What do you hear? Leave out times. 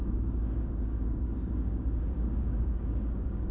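Inside-the-cab sound of a vehicle pulling away and driving along a road: a deep, steady rumble of engine and tyres.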